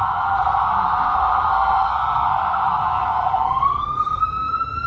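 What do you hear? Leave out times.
Emergency vehicle siren.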